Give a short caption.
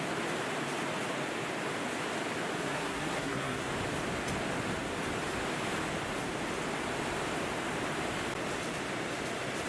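Torrential downpour: heavy rain pouring down steadily as a loud, even hiss. Under it an electric commuter train pulls out of the platform.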